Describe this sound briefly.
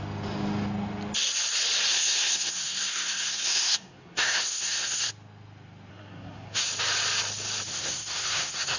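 Compressed air from a blow gun blasting through a Briggs & Stratton carburetor's jets and passages to clear out sediment.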